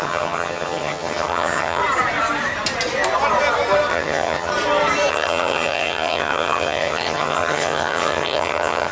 Soundscapes > Urban
Several vendors' voices amplified by megaphones and car horns.